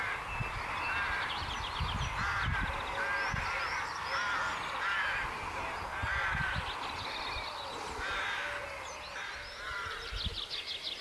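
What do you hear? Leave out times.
A large flock of crows cawing, many harsh calls overlapping in a continuous chorus.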